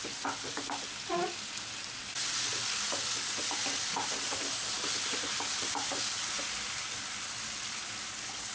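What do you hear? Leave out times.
Shallots, onion, red capsicum and tomato frying in a nonstick pan, stirred with a wooden spatula that scrapes and clicks against the pan.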